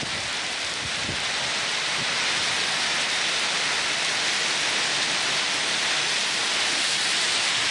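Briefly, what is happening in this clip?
Heavy rain pouring onto a wet road: a loud, steady hiss.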